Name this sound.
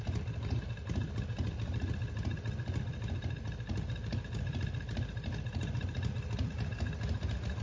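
motorcycle engine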